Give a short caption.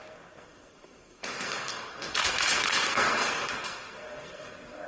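Airsoft gunfire.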